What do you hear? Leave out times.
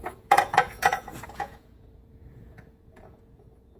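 Metal hand tools clinking and clicking as a ratchet and oil filter socket tool are worked on an oil filter housing cap.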